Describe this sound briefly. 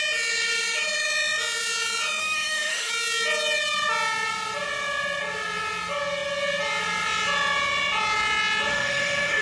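German two-tone emergency sirens (Martinshorn) sounding together, several alternating high-low horns overlapping out of step.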